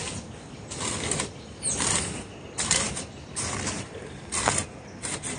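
Long-handled hoe chopping into and scraping through earth in a steady rhythm of about one stroke a second.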